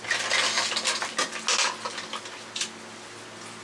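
Handling noises from a large hard-plastic toy robot being picked up and turned over: a few sharp plastic clicks and knocks in the first three seconds, then quiet over a faint steady hum.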